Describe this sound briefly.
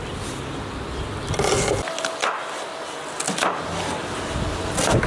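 Chef's knife chopping vegetables on a wooden cutting board.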